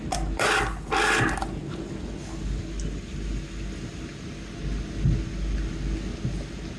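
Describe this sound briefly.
Handling noises of a plastic cup, its snap-on lid and a paper straw being pushed through the lid: scattered light clicks and scrapes.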